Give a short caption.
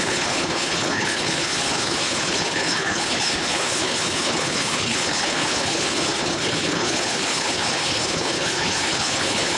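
Freight train of open-top wagons passing close by at speed: a steady, loud rumble and clatter of steel wheels on the rails that continues unbroken.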